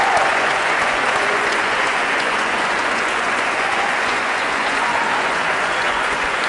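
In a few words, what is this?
audience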